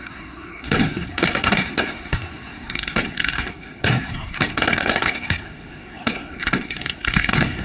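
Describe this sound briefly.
Fireworks show: aerial shells bursting in a rapid, irregular series of sharp bangs. Two stretches of steady hiss come from ground fountains burning.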